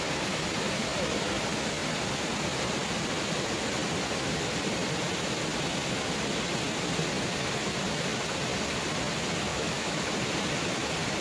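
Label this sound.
waterfall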